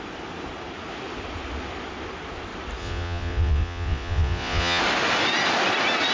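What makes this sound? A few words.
seabird colony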